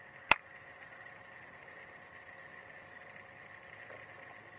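One sharp click about half a second in, over a steady faint high-pitched hum.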